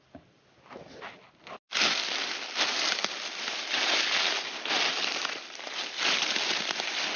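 Footsteps crunching through dry leaf litter at a walking pace, soft at first, then loud and steady after a brief break about one and a half seconds in.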